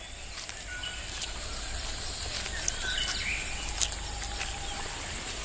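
Forest ambience: a steady high insect hum with a few short, scattered bird chirps and faint clicks.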